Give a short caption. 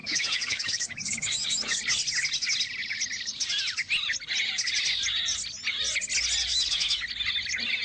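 Dense, loud chatter of many small birds, fast overlapping chirps and squawks without a break: a bird-lure (pikat) call of busy small-bird noise, meant to draw small birds in.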